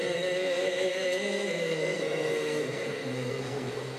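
A man's voice chanting over a microphone: long held notes that waver slowly in pitch, with no breaks for words, and a steady high tone underneath.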